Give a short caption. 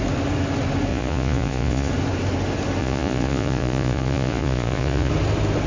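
A vehicle's engine droning steadily, with road and wind noise, heard from inside the moving vehicle.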